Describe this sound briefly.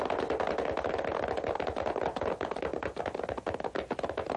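A group of horses galloping: a dense, fast, unbroken clatter of many hoofbeats.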